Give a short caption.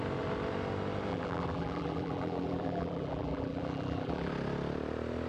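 Husqvarna TE449 single-cylinder dual-sport motorcycle engine running hard, its revs climbing and dropping over and over through the curves as the rider accelerates, shifts and rolls off.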